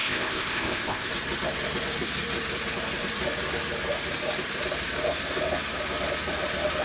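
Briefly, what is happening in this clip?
Vintage Mercury Mark 35A two-stroke outboard motor idling steadily, with an uneven chatter.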